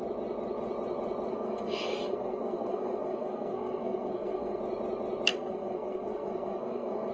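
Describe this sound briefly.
Simulated truck engine sound from the RC Mercedes-Benz SK 10x6's onboard sound module, played through its speaker and following the transmitter's throttle.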